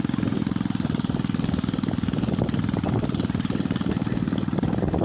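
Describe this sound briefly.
Motorcycle engine running steadily as it is ridden, heard from the rider's seat.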